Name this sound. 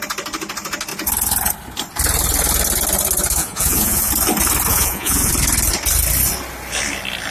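tractor engine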